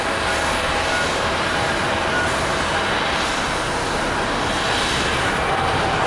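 Boeing 787 airliner's jet engines running as it rolls along the runway: a steady rush with a faint whine, swelling slightly near the end.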